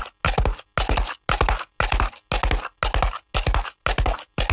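Horse hooves clip-clopping in an even beat of about two strikes a second, with silence between the strikes.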